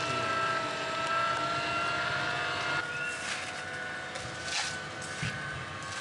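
Electric blender motor running with a steady whine whose pitch creeps slightly upward, and a couple of short knocks about four and a half seconds in.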